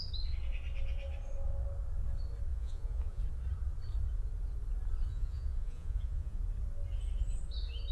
ooij, hotel garden
Early Fall. Walking in the garden of the Oortjeshekken Hotel in the early morning. The sound of several bird voices including wild gooses that gather on a nearby meadow. In the distance church bells and the sound of planes and traffic passing by
international village scapes - topographic field recordings and social ambiences
Ooij, The Netherlands, 4 November 2011, 15:18